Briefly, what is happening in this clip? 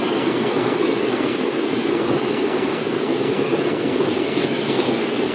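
Freight train of container wagons rolling past, a steady noise of wheels on rail.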